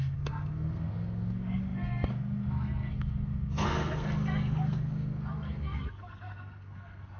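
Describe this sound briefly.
A motor vehicle engine running close by.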